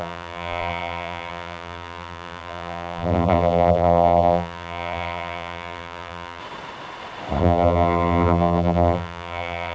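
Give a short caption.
A woman snoring in her sleep.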